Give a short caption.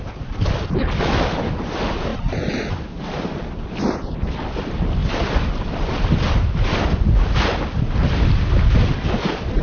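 Wind buffeting the microphone, with a continuous rumble and uneven gusts, over small waves breaking and washing on a sandy shore.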